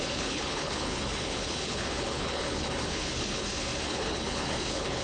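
Brazing torch flame hissing steadily as it heats a copper pipe joint.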